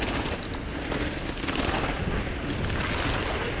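Wind buffeting the microphone in a steady heavy rumble as a mountain bike is ridden fast, with scattered rattles and knocks from the bike over rough ground.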